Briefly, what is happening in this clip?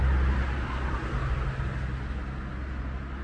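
A motor vehicle's engine running in the street.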